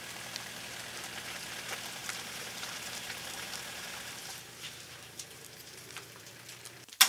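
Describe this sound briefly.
SUV engine running with a low, steady hum as it slowly tows a loaded trailer.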